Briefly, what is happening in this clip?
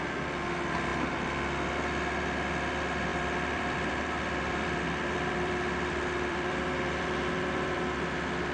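Diesel engines of a Volvo EW55 wheeled mini excavator and nearby dump trucks running steadily while the excavator digs and loads.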